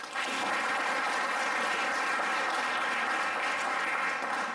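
Audience applauding: dense clapping that starts a moment in, holds steady and dies away near the end.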